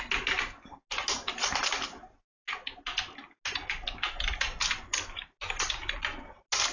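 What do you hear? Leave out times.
Typing on a computer keyboard: quick runs of keystrokes in short bursts, with brief pauses between them.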